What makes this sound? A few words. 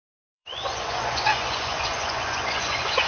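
birds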